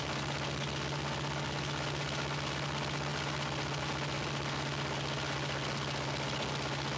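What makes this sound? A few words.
aircraft engine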